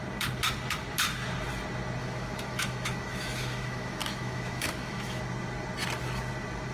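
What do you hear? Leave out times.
Steady hum of the fiber laser cutting machine running idle, with a faint high steady tone.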